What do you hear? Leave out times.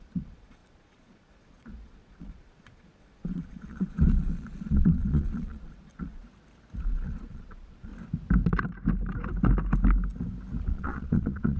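Water splashing and slapping beside a kayak in three bursts.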